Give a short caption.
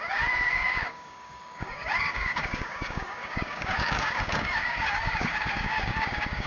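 Electric motor and gear whine of an Axial Deadbolt 1/10 scale RC rock crawler, rising and falling with the throttle, heard close up from the truck's onboard camera. Its tyres rustle through grass and wood-chip mulch.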